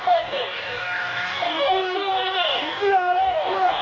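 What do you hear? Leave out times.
A small motor buzzing steadily.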